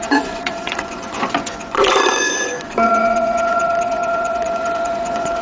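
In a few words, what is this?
chime rod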